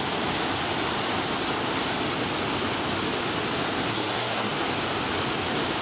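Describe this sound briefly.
Snowmelt water rushing and splashing white over boulders in a mountain stream, recorded close up: a steady, unbroken roar of water.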